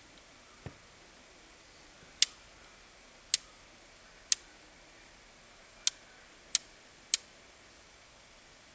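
A Bosch PHO 3100 electric hand planer being handled while switched off: about seven sharp, irregularly spaced clicks and taps, over a faint steady hiss. The motor is not running.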